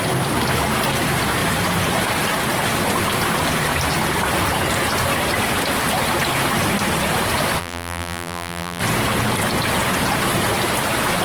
種瓜坑溪, 成功里 Puli Township - Small streams
Brook, In the river, Small streams
Zoom H2n MS+XY